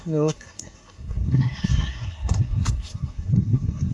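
A calf suckling at a cow's udder, with irregular low bumping and gulping from about a second in, and a faint bleat-like animal call in the middle.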